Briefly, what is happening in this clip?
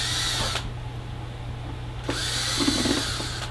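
Cordless drill-driver backing screws out of a skull mount's horn base, in two short runs that each spin up and wind down.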